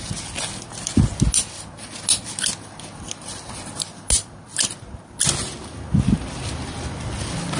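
Small plastic stapler clicking shut several times on folded tissue paper, with paper rustling between the clicks; the sharpest click comes a little after halfway.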